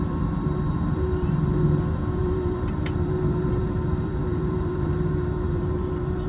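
Airbus A321-200 cabin noise on the ground before takeoff: the jet engines running steadily at low thrust, a low rumble under a steady whine, with one short click about three seconds in.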